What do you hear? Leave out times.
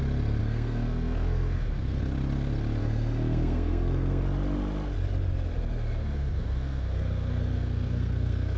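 BMW R1200GS Adventure's boxer twin engine under way, its pitch rising and dropping back several times as the throttle is opened and eased off.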